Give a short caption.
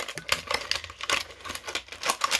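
Packaging of a 1/64 diecast truck being opened by hand.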